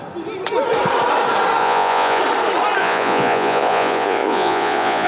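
Footballers shouting and celebrating a goal in an empty stadium, many voices overlapping, with a sharp knock about half a second in and scattered thuds of a ball.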